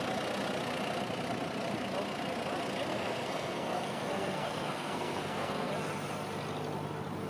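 Engine of a vintage solid-tyred lorry running steadily at low speed as the lorry drives slowly past and away.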